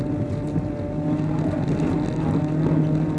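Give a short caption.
Honda Civic folkrace car's engine racing hard, heard inside its stripped, roll-caged cabin.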